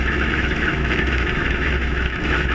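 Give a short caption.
Ford Raptor-based prerunner truck driving fast over desert dirt: steady engine running, tyre and road noise, and wind rushing over the microphone.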